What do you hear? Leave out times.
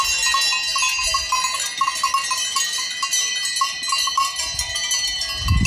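Livestock cowbells clanking and ringing continuously as the animals graze and move.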